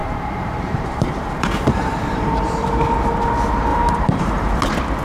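Football being kicked and caught in goalkeeper training: sharp thuds of the ball struck and slapping into gloves, five in all, three close together about a second in and two more about four seconds in.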